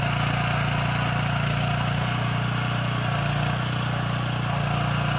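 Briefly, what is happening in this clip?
The Kellfri towable backhoe's 9 hp petrol engine runs steadily under digging work.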